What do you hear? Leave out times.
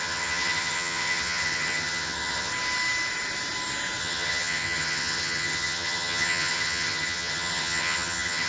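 A EUROTO 300 W cordless stick vacuum running steadily: a high, even motor whine over the rush of air through the brush head as it sweeps a fabric sofa cover.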